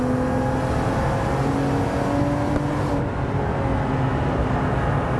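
BMW M135i's turbocharged N55 straight-six pulling hard at high revs, heard from inside the stripped race-car cabin with tyre and road noise beneath it. The engine note holds steady, dipping and rising slightly a few times.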